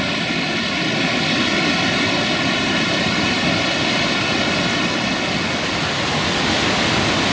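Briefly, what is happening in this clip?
Waterfall and fast-flowing river water rushing, a steady, unbroken noise.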